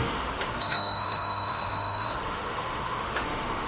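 Autel EVO drone beeping as it powers down: a single high, steady beep of about a second and a half, starting about a second in, with a few short pips on it. Faint clicks of handling come before and after.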